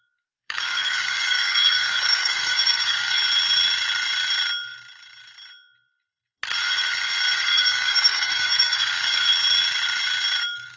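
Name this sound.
alarm clock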